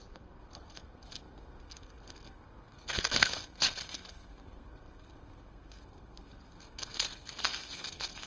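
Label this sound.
rodent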